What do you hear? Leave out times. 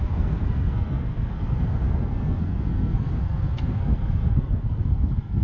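Wind buffeting the microphone of a camera carried on a road bike at racing speed: a loud, fluttering low rumble that rises and falls.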